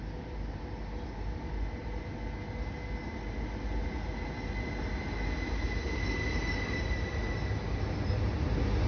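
Stadler FLIRT multiple unit pulling into a platform, its rumble growing steadily louder as it comes alongside, with a thin high whine partway through.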